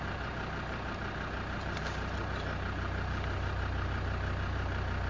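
Land Rover Defender 110 engine idling with a steady low drone, heard from inside the cab.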